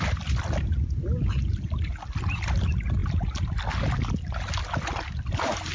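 Shallow muddy water sloshing and splashing as hands grope and stir through it, with a splash near the end as water is flung up by hand.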